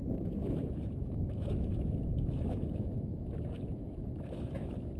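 Small water slaps and splashes against a float tube, coming irregularly over a steady low rumble of wind on the microphone.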